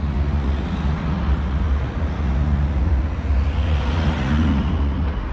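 Road traffic: a vehicle engine running steadily under an even wash of tyre and traffic noise. The noise swells about three and a half to four and a half seconds in as a car passes.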